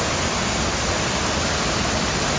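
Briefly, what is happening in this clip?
Rushing water of a waterfall cascading over rocks.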